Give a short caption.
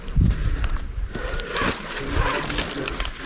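Palm fronds rustling and climbing gear clinking as a climber works his rope and carabiners in a palm crown.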